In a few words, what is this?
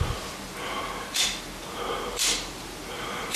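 lighter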